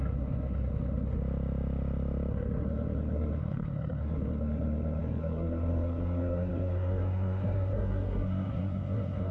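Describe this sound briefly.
Bajaj Dominar 400's single-cylinder engine through an Akrapovic slip-on muffler, with the catalytic converter replaced by a resonator, pulling under way.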